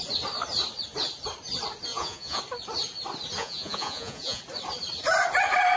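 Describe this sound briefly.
A flock of chickens calling, with a continuous run of short, high calls repeating rapidly.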